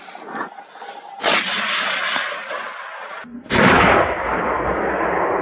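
Two gunshots from a hunting gun about two and a half seconds apart, the second louder. Each is followed by a long rolling echo that dies away slowly.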